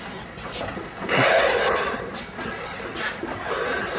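Homemade beer-can Stirling engine and its big cardboard-bladed fan being spun over by hand, the mechanism giving faint irregular clicks, with one loud breathy whoosh about one and a half seconds in.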